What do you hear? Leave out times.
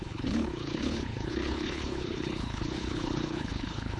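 Husqvarna FE 501's single-cylinder four-stroke engine running under way as the bike is ridden, its revs rising and falling with the throttle.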